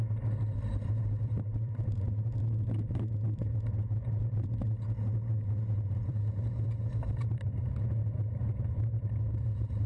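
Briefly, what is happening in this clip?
Loud, steady low hum and rumble of road travel and surrounding motor traffic, picked up by a camera mounted on a bicycle's handlebars while riding on a wet city street.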